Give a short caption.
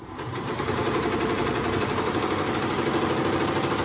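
Tajima multi-head computerized embroidery machine stitching at speed, a steady rapid needle clatter.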